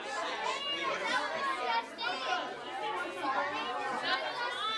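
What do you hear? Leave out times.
A group of young children talking and calling out over one another, many high voices overlapping without a pause.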